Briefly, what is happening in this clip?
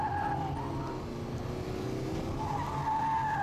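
Car engine running steadily under repeated tyre squeals, heard from inside the cabin.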